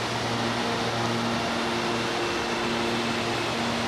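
Red CPTM electric train humming steadily: a constant machine drone with a few steady tones over a broad hiss, typical of its air conditioning and on-board electrical equipment.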